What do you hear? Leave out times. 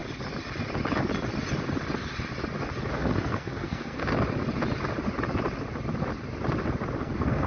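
Passenger train coaches rolling past: a steady rumble with dense, irregular clatter of wheels on the rails. Wind buffets the microphone throughout.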